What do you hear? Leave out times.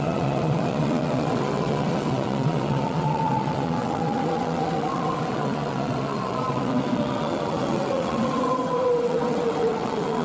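X'Trapolis 100 electric suburban train pulling into an underground platform and slowing to a stop. Its motor whine falls steadily in pitch as it brakes, over the steady noise of the wheels on the rails.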